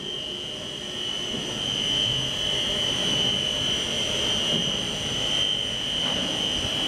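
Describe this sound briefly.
SG300 industrial meat grinder running under load as it grinds frozen meat blocks: a loud, steady mechanical din with a high-pitched whine held throughout.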